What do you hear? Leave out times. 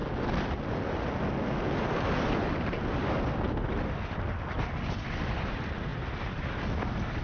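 Wind buffeting a GoPro's microphone during a fast mountain-bike descent, mixed with the steady rumble of tyres on the dirt trail and scattered knocks and rattles as the bike hits bumps.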